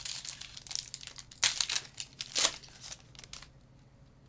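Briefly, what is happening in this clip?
Foil wrapper of a Panini Select trading-card pack crinkling and tearing as it is ripped open by hand.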